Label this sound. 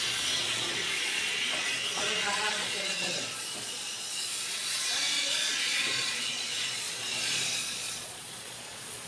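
machine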